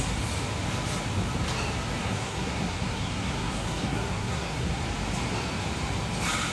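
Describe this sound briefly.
Steady rushing machine noise in a closed pig farrowing barn, typical of its ventilation fans.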